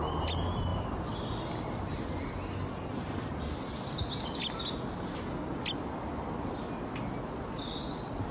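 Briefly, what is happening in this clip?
Garden birdsong: small birds chirping and twittering.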